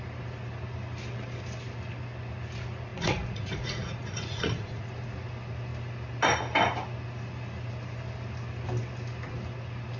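Cubed potatoes tipped into a non-stick wok and stirred with a wooden spatula: a few knocks and clatters against the pan, the loudest pair about six and a half seconds in, over a steady low hum.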